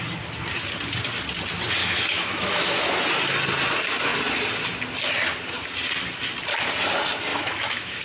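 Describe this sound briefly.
Hands squeezing and crushing soaked clumps of dirt in a plastic basin of muddy water: irregular squelching, sloshing and splashing.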